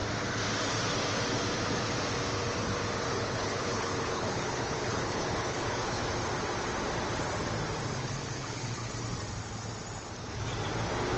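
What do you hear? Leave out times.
Engine running steadily under the vehicle carrying the camera, its hum sinking slowly in pitch over a rushing noise.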